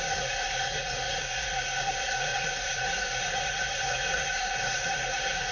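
Fadal CNC mill spindle running at steady speed on its rebuilt drive motor, a steady high whine over a low hum. This is a test run after the motor was reinstalled.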